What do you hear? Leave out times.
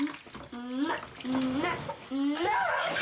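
Water running steadily from a tap into a bathtub.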